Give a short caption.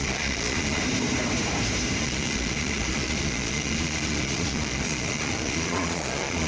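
Passenger train coach running at speed, heard from inside: a steady rumble and rush of steel wheels rolling on the rails.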